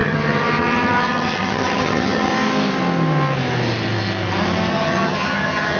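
Several super stock race cars running on a dirt oval, their engines sounding together at a steady level. One engine drops steadily in pitch about three seconds in as that car slows or passes by.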